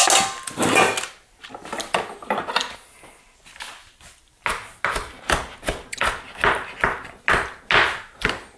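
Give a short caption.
Cooked chicken breast strips being chopped with a knife.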